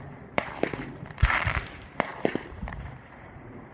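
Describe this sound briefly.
Winda P8047 Black Site Armaments aerial firework firing: a run of sharp cracks in quick succession and several longer rushing bursts.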